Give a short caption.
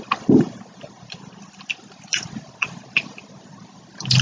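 A person chewing a mouthful of pizza close to the microphone: scattered soft mouth clicks.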